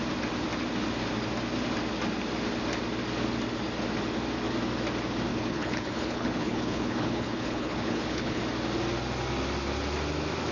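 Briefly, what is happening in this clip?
Terex Pegson 4242SR tracked mobile crusher working limestone: a steady heavy diesel drone under a dense clatter of rock going through the machine.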